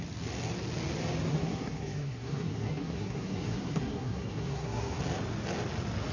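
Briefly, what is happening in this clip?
V8 demolition derby car engines revving up and down over and over, several at once.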